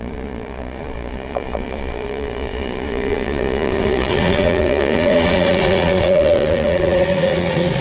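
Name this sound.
train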